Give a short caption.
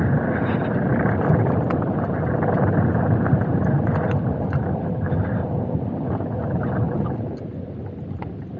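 Motorcycle engine running steadily under wind noise while riding along a dirt forest road.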